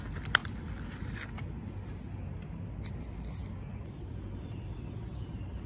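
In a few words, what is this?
dry leaf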